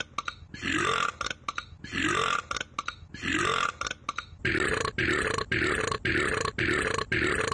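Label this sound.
burp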